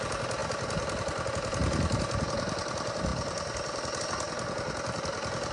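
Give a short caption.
Two-wheel walking (hand) tractor's engine running steadily at a slow, even pace while it works a flooded rice paddy.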